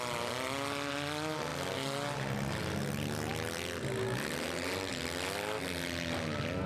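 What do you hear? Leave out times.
Several small four-cylinder demolition derby car engines revving hard at once, their pitches rising and falling and crossing over one another.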